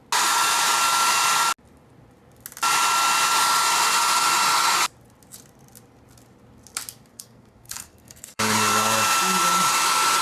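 Handheld blow dryer blowing hot air in three runs of a couple of seconds each, a steady rush with a thin high whine, heating the adhesive under a MacBook Pro's screen glass to soften it. Between runs, light clicks and taps.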